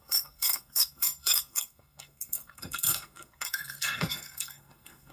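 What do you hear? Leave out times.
Close-up chewing of crisp raw radish microgreens with porridge.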